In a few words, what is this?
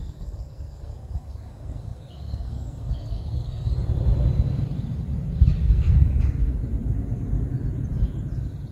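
wind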